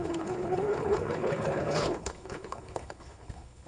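Janome electric sewing machine stitching a seam. Its motor whine rises in pitch as it speeds up, then stops about two seconds in, followed by a few light clicks.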